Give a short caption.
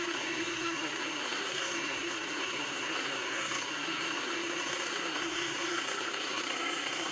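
Milling machine running steadily while a quarter-inch end mill cuts a radius into a metal part, with patches of high-pitched cutting noise coming and going over the steady machine hum.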